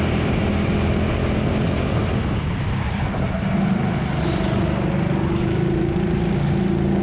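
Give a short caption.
Go-kart engine running steadily at speed, heard from an onboard camera with a constant noisy rush.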